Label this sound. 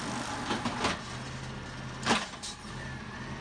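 garbage truck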